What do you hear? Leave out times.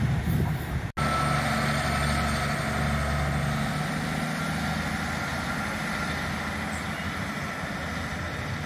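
Class 150 Sprinter diesel multiple unit's underfloor diesel engines throttling up as the train pulls away from the platform.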